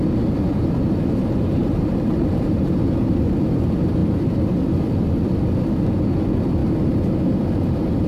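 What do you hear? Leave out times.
Cabin noise of an Airbus A320neo in descent, heard from a window seat beside the wing engine: a steady, even rumble of engine and airflow noise, mostly low in pitch.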